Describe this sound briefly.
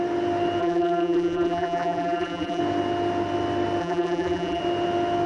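Large industrial seawater pumps and their electric motors running steadily in a desalination plant's pump hall. The sound is a dense machine hum with several steady whining tones.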